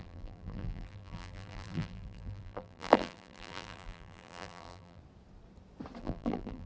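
Packaging being handled: plastic wrap and foam rustling as they are pulled off a portable power station, with scattered knocks and clatter. A sharp knock about two and a half seconds in is the loudest sound, followed by a couple of seconds of rustling.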